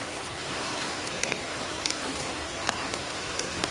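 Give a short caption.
Steady rain falling, with sharp drop hits ticking irregularly through it.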